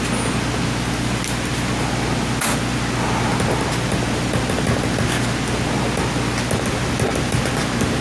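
Ballpoint pen writing on a postcard, quiet: light ticks and scratches of the pen tip on the card, coming thick and fast in the second half, with one sharper click a little under two and a half seconds in.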